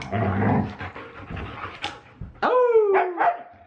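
Huskies play-fighting and vocalizing: low growly rumbling in the first second, short yips and barks, and one loud drawn-out call about three seconds in that slides down in pitch, like a husky's 'woo'.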